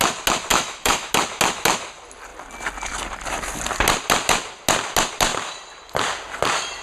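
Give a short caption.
Pistol firing in rapid strings.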